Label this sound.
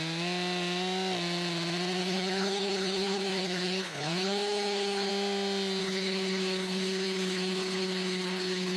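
chainsaw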